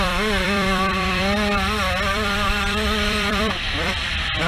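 A 125cc two-stroke motocross bike engine, heard from the rider's camera, held at high revs down a straight with a steady, even pitch. Near the end the revs dip briefly, as on a shift or throttle lift, then climb again.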